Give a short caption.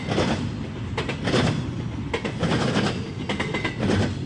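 Double-stack intermodal freight train rolling past at trackside: a steady, loud rumble of steel wheels on rail, broken by repeated clacks as the well cars' wheelsets cross rail joints.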